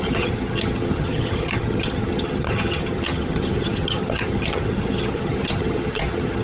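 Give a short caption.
Folded origami paper being pressed and flattened by hand.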